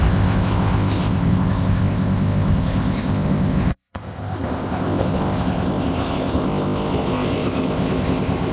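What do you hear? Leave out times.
FNM D-11000 five-axle truck's diesel engine running as the truck drives, its note shifting down and later back up in pitch.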